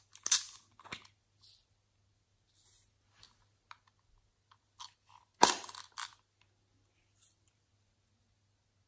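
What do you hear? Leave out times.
Small plastic toy containers of glitter and sequins being handled, with scattered sharp clicks and light taps.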